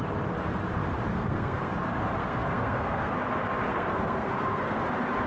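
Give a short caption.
Outdoor field ambience: a steady low rumble like wind on the microphone, with faint murmur of distant voices.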